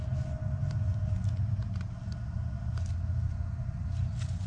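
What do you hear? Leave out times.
Gloved hand scratching and brushing through dry grass and thatch, with a pinpointer probe poked into the turf, as a run of short scrapes and ticks over a steady low rumble.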